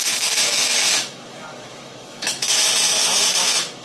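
MIG welding arc crackling in two short welds, each lasting a little over a second, with a pause of about a second between them, as steel is tacked together.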